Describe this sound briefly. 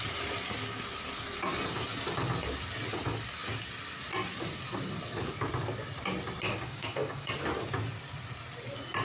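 A spatula stirring and scraping a thick spice masala frying in oil in a kadai, with a steady sizzle and about ten sharp clicks as the spatula knocks the pan. The masala is being sautéed down until it is nearly cooked through.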